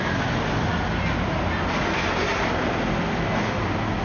Kaohsiung, Taiwan - in the street
Restaurant are cleaning and washing dishes, Traffic Noise, Sony Hi-MD MZ-RH1, Sony ECM-MS907